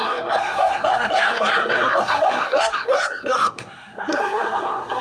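Several people laughing loudly together in quick, repeated peals. The laughter drops off about three and a half seconds in, then picks up again.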